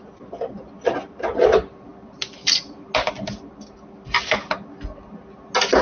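Irregular clicks, taps and light rustling as cardstock and a plastic spacer strip are handled and set down on a plastic scoring board, with a denser cluster of handling sounds near the end.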